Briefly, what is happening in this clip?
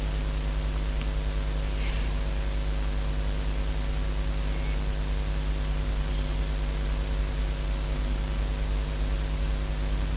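Steady hum and hiss of background noise on the recording microphone, with a strong low rumble and a few constant hum tones, unchanging throughout.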